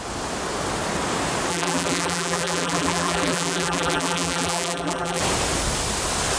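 Steady rushing noise of sea waves and wind, even and unbroken.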